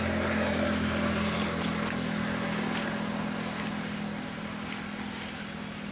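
A motor engine running steadily, loudest about half a second in and then slowly fading, with a few faint bird chirps.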